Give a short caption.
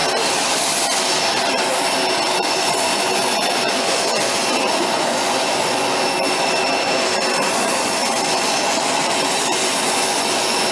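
Jet aircraft engines running with a steady high-pitched whine over a rushing noise.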